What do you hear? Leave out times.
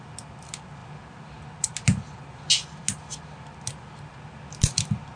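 Plastic building bricks being handled and pressed together by hand: irregular sharp clicks and snaps, sometimes in quick pairs, over a faint steady background hum.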